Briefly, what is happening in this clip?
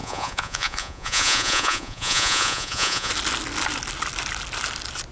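A small metal tin of fire tinder being opened.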